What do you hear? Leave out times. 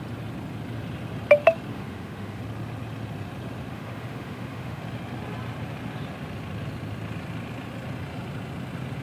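Steady low rumble of vehicle engines.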